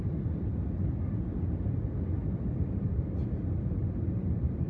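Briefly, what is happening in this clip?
Steady cabin noise inside an Airbus A320 on final approach: a deep, even rumble of the engines and airflow over the fuselage.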